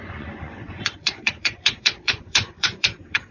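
About a dozen quick, sharp metallic taps, four or five a second, starting about a second in and stopping shortly before the end, as pistons are fitted into the bores of a Cummins 6CT inline-six diesel engine block.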